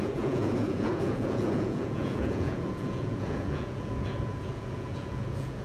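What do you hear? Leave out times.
London Underground Central Line 1992-stock train running in a deep-level tube tunnel, heard from inside the carriage: a dense rumble of wheels and tunnel noise.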